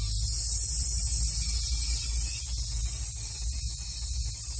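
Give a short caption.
Compressed-air aerosol generator hissing as it blows a mite-treatment mist into a beehive through its entrance hole.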